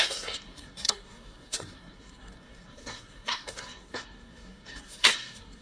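Irregular light taps and knocks on a hard surface, about eight in six seconds, the loudest about five seconds in, over a steady low hum.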